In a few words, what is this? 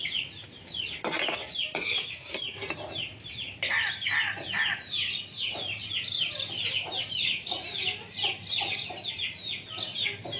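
chicken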